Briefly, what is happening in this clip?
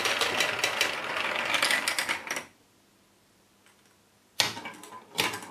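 Hollow plastic balls rolling and clattering down plastic building-block marble-run tracks, a dense continuous rattle.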